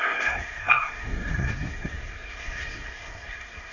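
A short high yelp about a second in, then low rumbling handling noise on the microphone as the handheld camera is swung about.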